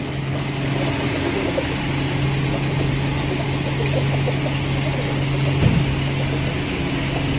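Steady low machine hum, with a brief louder thump about six seconds in.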